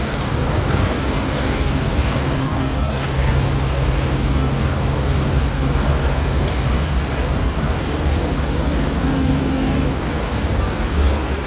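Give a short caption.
Sportfishing boat's inboard engines droning as it runs in through rough inlet water. The drone comes and goes over a steady rush of breaking surf.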